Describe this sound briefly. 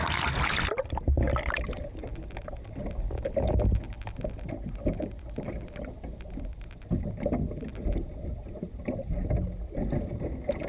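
Water rushing and splashing against a waterproof action-camera housing held at the waterline beside a moving boat's hull.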